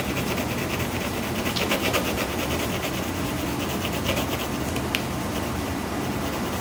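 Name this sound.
pencil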